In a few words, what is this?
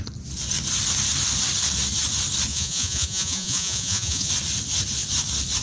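handling noise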